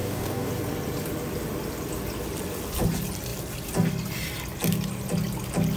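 Water running and splashing, with a few sharp clicks and knocks.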